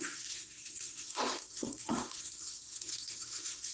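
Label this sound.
spoon stirring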